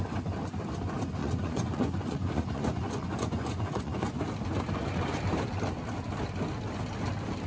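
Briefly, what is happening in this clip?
Stone jaw crusher running with a loud, steady heavy drone and a dense rumble.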